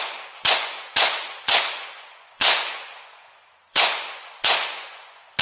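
Gen 4 Glock 17 9mm pistol firing 124-grain full metal jacket rounds, eight shots in quick succession. The first four come about half a second apart, the rest about a second apart, and each report trails off in a short echo.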